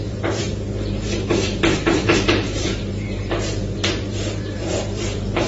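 Chalk writing on a chalkboard: irregular short scratches and taps as lines and letters are drawn, over a steady low hum.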